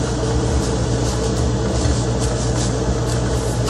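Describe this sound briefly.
Soft, irregular pats and brushing of a bare hand pressing powdered sugar onto pancakes on a plate, over a steady low hum.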